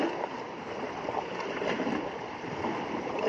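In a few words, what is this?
water splash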